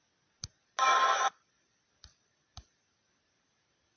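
A few sharp, isolated clicks of fingers tapping on a smartphone screen, with a short loud burst of noise lasting about half a second about a second in.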